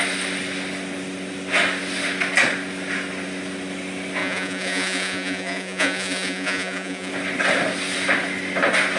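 A broom sweeping a hard floor, its bristles swishing in short irregular strokes with a few light knocks, over a steady low hum.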